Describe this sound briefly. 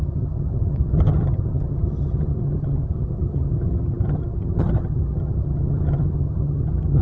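Car driving on a rough road, heard from inside the cabin: a steady low rumble of engine and tyres, broken by three sharp jolts in the later part as the wheels hit bumps in the worn pavement.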